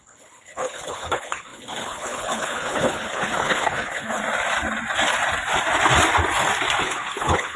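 Tyres of a loaded palm-fruit truck churning through deep wet mud. A rough, wet noise with scattered clicks sets in suddenly about half a second in and eases off near the end.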